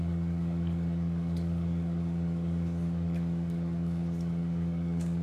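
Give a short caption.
A steady machine hum with one strong low pitch and its overtones, like a room appliance or fan motor, with faint scattered clicks and taps from eating out of plastic containers with a plastic spoon.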